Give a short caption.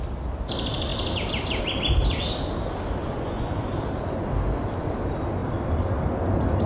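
Woodland ambience: songbirds singing short chirping phrases over a steady low background noise.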